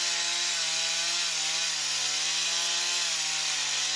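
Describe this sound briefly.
Two-stroke Husqvarna chainsaw running at full throttle with its chain cutting into a large wooden stump.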